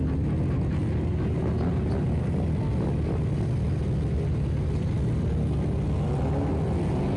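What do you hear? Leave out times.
Engines of off-road vehicles revving hard on a sand dune hill climb, loud throughout, the pitch climbing and dropping again and again as the throttle is opened and eased.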